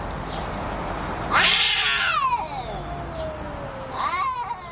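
Cat yowling at a rival in an aggressive standoff: a long, wavering caterwaul about one and a half seconds in that slides down in pitch, then a second yowl near the end that rises and falls.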